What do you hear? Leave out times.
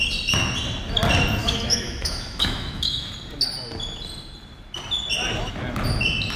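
Basketball bouncing on a hardwood gym floor as it is dribbled, a string of short knocks ringing in a large hall, with players' voices calling out during play.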